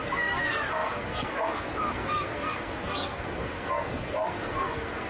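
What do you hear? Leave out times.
Beach ambience.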